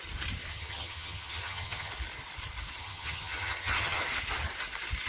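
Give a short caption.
Bicycle tyres rolling through slush and wet snow.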